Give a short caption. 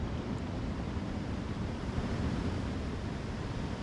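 Steady rushing of mountain waterfalls on the Achipse River: an even, unbroken noise of falling water.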